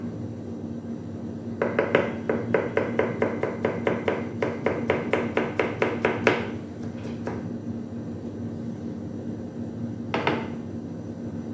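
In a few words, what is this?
knife chopping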